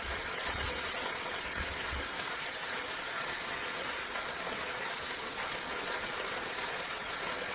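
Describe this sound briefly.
Gas cartridge blowtorch burning with a steady hiss.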